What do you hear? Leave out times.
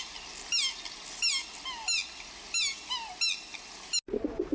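Different animal and bird calls cut one after another.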